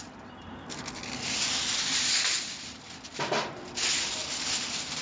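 Aluminium foil crinkling and rustling as it is pressed and smoothed by hand over a gas grill's grate, in two spells with a short break about three seconds in.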